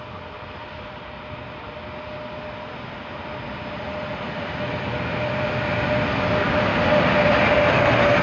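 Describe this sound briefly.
Electric-hauled Intercity Notte passenger train approaching and running past along the platform.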